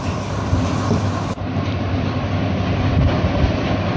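Steady low background rumble with one short tap about a second in; the sound changes abruptly partway through, as at a splice.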